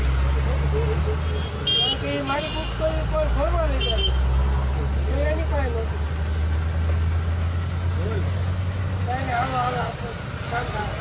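A steady low rumble of a running engine or motor drops away about nine seconds in, with people talking in the background.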